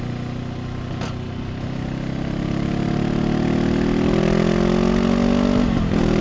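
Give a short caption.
Honda CL500 parallel-twin engine through an aftermarket Arrow exhaust on a city ride.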